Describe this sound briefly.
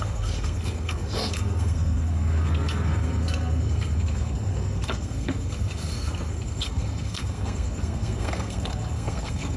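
Rain falling steadily in a patter of many small drops, over a low steady hum.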